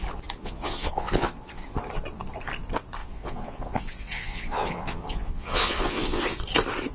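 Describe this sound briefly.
Close-up eating sounds of a whole chili-coated roast chicken: biting, tearing and chewing the meat and skin, a dense run of wet smacks and small clicks.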